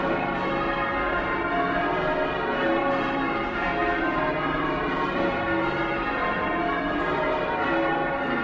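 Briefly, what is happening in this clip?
Ring of ten bells in D-flat (tenor 38 cwt), cast in 1892 by John Taylor & Co., being rung full circle in change ringing: an unbroken, evenly paced stream of overlapping bell strikes, heard from the ringing room below the bells.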